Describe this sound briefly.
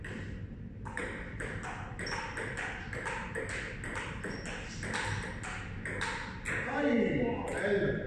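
Table tennis rally.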